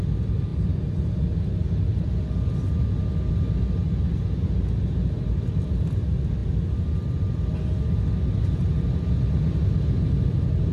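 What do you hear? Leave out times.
Cabin noise inside an Embraer E175 airliner on approach: a steady low rumble of engines and airflow, with a faint high whine that comes and goes several times.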